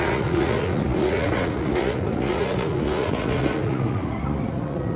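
Drift car's engine revved hard up and down, rising and falling about twice a second as the car slides sideways with its tyres smoking, easing off after about four seconds.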